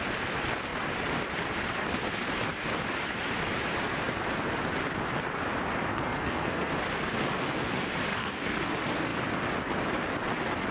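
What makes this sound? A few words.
model airplane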